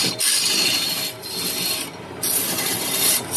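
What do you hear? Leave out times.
Scraping or rasping on wood in repeated, uneven strokes with short pauses between them.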